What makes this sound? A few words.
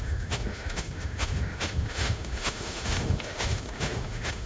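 footsteps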